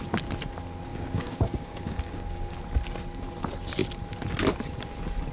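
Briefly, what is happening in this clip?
Axe striking a log on a wooden chopping block while splitting firewood: a string of sharp knocks.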